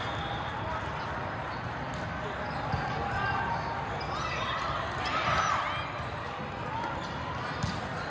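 Echoing hubbub of a large indoor volleyball hall: many voices and shouts from players and spectators across the courts, with a few sharp volleyball hits, one about three seconds in and one near the end.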